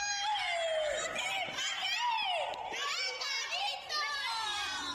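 Children's high-pitched voices calling out and squealing over one another during play, their pitch sliding up and down.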